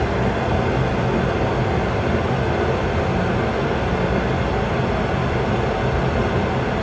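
Steady rushing cockpit noise with a low hum in a Boeing 737 flight simulator on an engine-out glide approach: simulated airflow noise over the cockpit with no engine sound.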